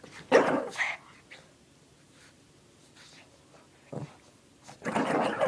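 Shih Tzu giving two short, rough play growls while tugging at a fleece blanket, about half a second in and again near the end, with a brief grunt between.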